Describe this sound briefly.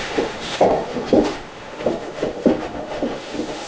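Rustling of a heavy coat being handled, with light shuffling steps and small knocks, in a small echoing room.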